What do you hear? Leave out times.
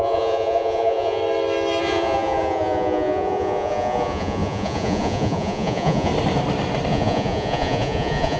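Freight locomotive's multi-tone horn sounding for a grade crossing.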